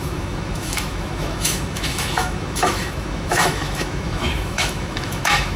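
Shoe-cabinet parts being fitted together by hand: a series of about seven sharp clicks and light knocks at irregular intervals, the loudest a little before the end.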